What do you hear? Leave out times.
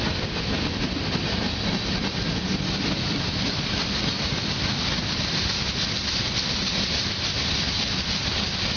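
Freight train rolling slowly past close by, while the lead locomotive's horn sounds in the distance.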